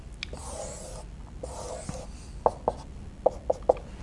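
Marker pen drawing on a whiteboard: two soft, longer strokes in the first half, then a run of short ticks as the pen touches and lifts off the board.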